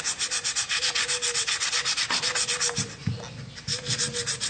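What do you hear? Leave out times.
Sanding of a carved wooden figure's filled and painted surface in rapid rubbing strokes, smoothing the filler patches before repainting. The strokes stop briefly a few times.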